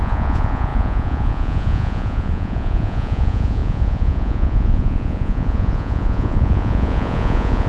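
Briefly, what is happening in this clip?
Outdoor street noise: steady road traffic with a continuous low hum.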